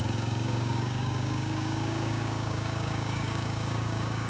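Motorcycle engine running steadily as the bike rides along, heard from the rider's seat.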